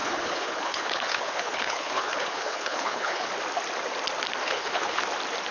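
The Estéron river flowing: a steady rush of running water with scattered small clicks.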